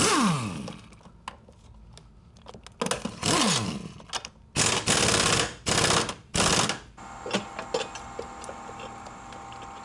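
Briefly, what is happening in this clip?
Cordless impact wrench hammering in about five short, loud bursts, spinning out the bolts of an engine mount bracket.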